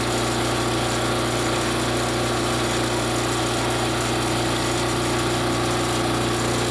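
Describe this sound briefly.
Multi-blade chopper-shredder grinding fibrous material, running with a steady, unbroken mechanical drone.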